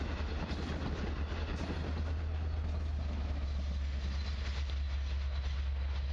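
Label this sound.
diesel train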